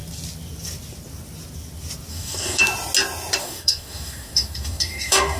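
Wrench or breaker bar working on an exhaust flange nut under the van: scattered metal clicks and knocks begin about two and a half seconds in, with a few short high squeaks and a louder knock near the end. A steady low hum runs underneath.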